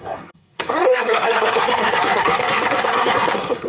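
Electric starter cranking a riding mower's 24 hp two-cylinder 724cc gas engine off a lithium LiFePO4 battery through jumper cables, in even pulses. It starts suddenly about a second in, runs for about three seconds and dies down near the end; the owner felt the cranking did not have a whole lot of juice.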